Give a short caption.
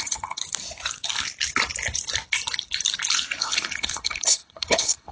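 A dog eating raw meat and egg from a bowl.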